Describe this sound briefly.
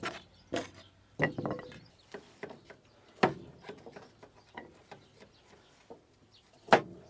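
Kitchen knives cutting vegetables on wooden cutting boards.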